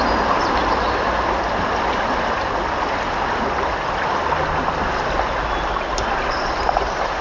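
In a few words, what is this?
river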